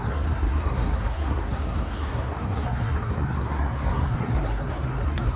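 Steady high-pitched insect chorus over a low rumble, with a few brief bird chirps scattered through from about one and a half seconds in.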